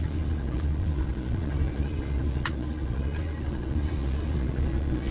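Boat engine idling steadily with a low rumble. Two sharp metallic clicks, nearly three seconds apart, come from a tin of cat food being punched with holes for prawn-trap bait.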